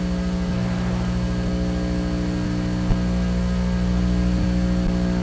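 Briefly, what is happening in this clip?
Steady electrical mains hum: a buzzing stack of even, unchanging tones.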